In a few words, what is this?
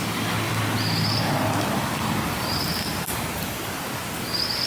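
bird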